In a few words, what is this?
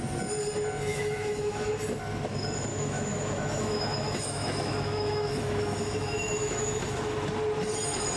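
train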